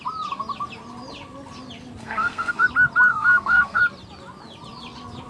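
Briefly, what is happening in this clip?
Zebra dove (perkutut) cooing.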